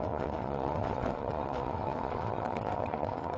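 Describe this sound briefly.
Steady rush of wind over a bike-mounted camera's microphone, mixed with tyre noise on asphalt, as a road bike rides along at speed.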